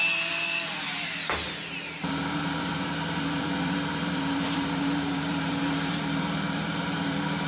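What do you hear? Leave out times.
Small high-speed power tool sanding a wooden saw handle, a steady whine with rubbing of wood against the abrasive.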